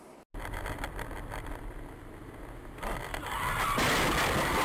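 A car driving at speed, heard through a dashcam microphone as loud road and wind noise over a low rumble. It follows a short drop-out about half a second in and gets louder in two steps, about three and four seconds in.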